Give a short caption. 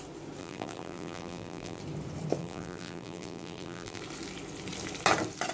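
Sliced onions sizzling in hot oil in a metal kadai as they are sautéed with tempered spices, with a metal spoon scraping and stirring them now and then.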